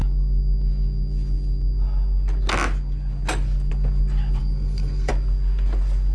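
A door is unlatched and swung open, with a sharp knock about two and a half seconds in and a couple of lighter clicks after it, over a steady electrical hum.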